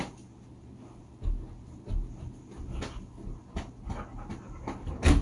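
Scattered light knocks and a few dull thumps from dogs and a person moving about on and around a bed, the loudest thump near the end.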